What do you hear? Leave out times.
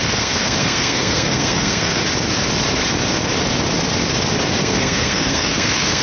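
NSW C36-class steam locomotive 3642 venting steam with a steady, loud hiss.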